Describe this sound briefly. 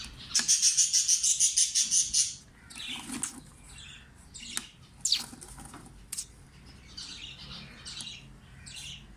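Pet parrots, cockatiels and budgerigars, calling in an aviary. Short high chirps are broken by long runs of rapid, evenly pulsed chattering.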